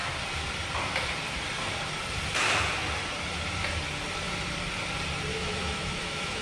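Road bike on a direct-drive indoor trainer running steadily as the rider pedals, a low whirring hum. Two short rushing noises, one at the start and one about two and a half seconds in, fade quickly over it.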